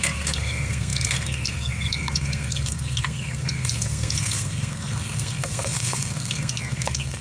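Battered banana fries deep-frying in a wok of hot oil: a steady sizzle with frequent crackles and pops, over a steady low hum.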